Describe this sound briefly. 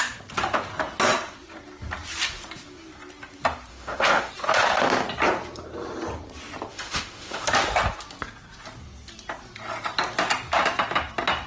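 Hard plastic pieces of a dog puzzle toy clattering and clicking in irregular bursts of knocks as a dog pushes at the sliders and covers.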